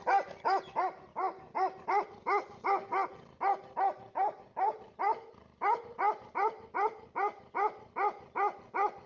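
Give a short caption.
A Bakarwal dog, a large mastiff-type guard breed, barking aggressively and almost without pause.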